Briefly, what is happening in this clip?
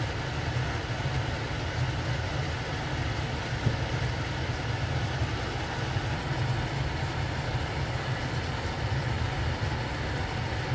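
Konnyaku simmering in a reducing glaze in a stainless steel saucepan on a gas hob: steady bubbling and sizzling over an even low rumble.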